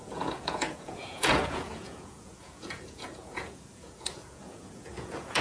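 Scattered small clicks and taps of hands working on the wiring inside an opened microwave oven, with one sharper click about a second in.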